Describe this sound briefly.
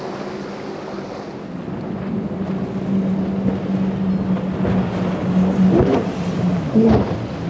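Powerboat engines running with a steady hum that grows louder, over wind noise on the microphone and the wash of the sea.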